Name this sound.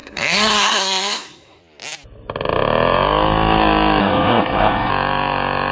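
RC car engine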